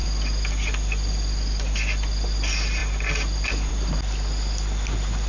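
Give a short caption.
Insects chirring steadily in high, pulsing tones, with a few sharp clicks and knocks from the bamboo frame being handled.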